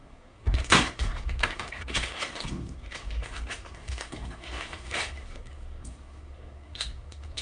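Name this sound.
plastic bag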